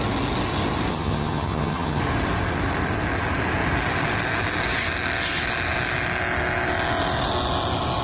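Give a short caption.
Radio-controlled air boat's small electric motor and toroidal propeller whirring as the boat runs across a puddle.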